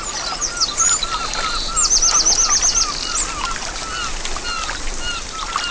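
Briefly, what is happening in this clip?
Songbirds singing from the shoreline trees.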